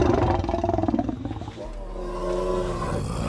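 An African elephant trumpeting: a loud call that starts suddenly, then a second, steadier and longer call about one and a half seconds in.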